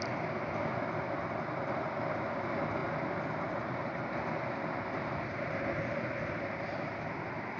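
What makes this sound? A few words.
background noise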